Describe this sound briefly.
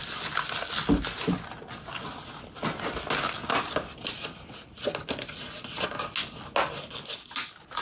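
Cardboard and wrapper packaging of a Pokémon card booster box crinkling and tearing as it is opened by hand. It comes as irregular crackles and clicks.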